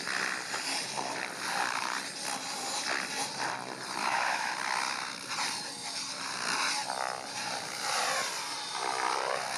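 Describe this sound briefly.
Thunder Tiger Raptor E700 electric RC helicopter flying 3D aerobatics: the rotor blades' whoosh and the electric motor and gearbox whine, shifting in pitch and swelling and fading in loudness as it manoeuvres.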